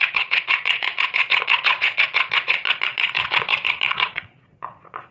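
Eggs being beaten with a fork in a bowl: rapid, even strokes of the fork through the egg and against the bowl, roughly nine a second, stopping about four seconds in, then a few light clicks.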